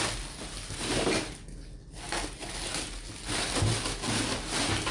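Plastic bubble wrap crinkling and rustling on and off as it is handled and pulled out of a cardboard box.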